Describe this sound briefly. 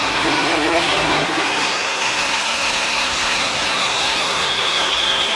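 Toyota GR Supra's turbocharged engine with a turbo-back exhaust, running on a chassis dyno together with the rollers.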